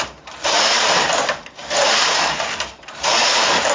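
Carriage of a Studio 860 mid-gauge knitting machine pushed back and forth across the needle bed, knitting rows: one pass ends just after the start, then three more follow, each about a second long with short breaks as it reverses, the last stopping at the end.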